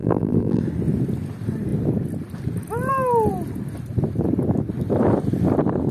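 Wind buffeting the microphone, with one short meow-like call about three seconds in that rises quickly in pitch and then slides down.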